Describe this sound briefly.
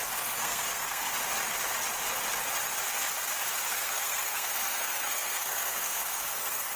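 Homemade bandsaw running steadily as its blade rips a long plank lengthwise.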